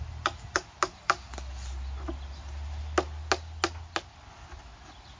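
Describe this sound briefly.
Hammer driving a nail through a wooden cedar fence-picket birdhouse into a tree trunk. A few single taps come first.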